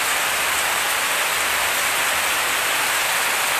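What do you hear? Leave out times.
Steady rain falling on a lawn, trees and garden plants: an even, unbroken hiss of raindrops.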